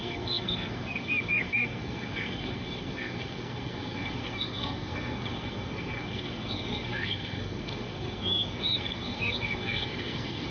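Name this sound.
bird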